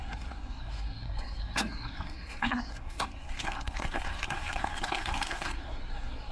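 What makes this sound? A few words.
water tap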